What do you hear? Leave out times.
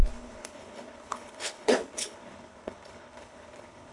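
Heavy wooden beam blocks being shifted and handled on a steel workbench: a run of scraping and knocking.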